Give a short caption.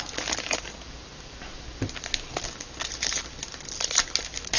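Foil wrappers of 2021 Panini Prism Quick Pitch baseball card packs crinkling as the packs are handled and torn open, in quick irregular crackles.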